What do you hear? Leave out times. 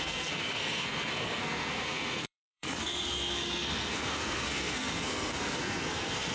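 Steady hum of road traffic.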